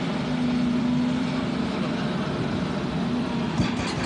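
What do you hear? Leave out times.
Volvo EC210B excavator's diesel engine and hydraulics running steadily under load with a constant hum.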